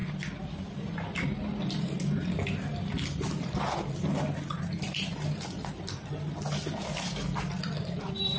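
Close-miked eating sounds: chewing, smacking and scattered mouth clicks as puri dipped in shahi paneer gravy is eaten, with the soft crackle of fried puris being torn. A steady low hum runs underneath.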